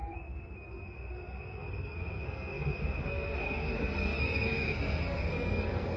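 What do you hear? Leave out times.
PKP Intercity ED160 electric multiple unit running by.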